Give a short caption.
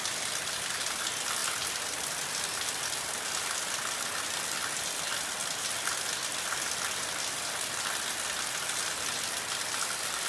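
Heavy rain falling steadily on trees and a yard: an even, dense hiss with many small ticks of drops striking.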